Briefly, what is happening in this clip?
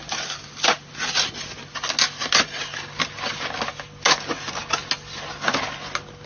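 A cardboard box of Dolce Gusto coffee capsules being opened by hand: irregular scraping and rubbing of the flaps.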